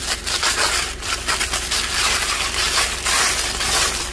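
White paper wrapping printed in red crinkling and rustling as it is handled and unfolded from around a small box: a steady stream of short, irregular crackles.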